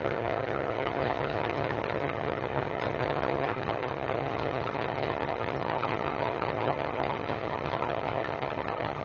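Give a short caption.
Steam-hauled passenger train running past at a distance, a steady rumble of wheels on the rails that slowly grows louder.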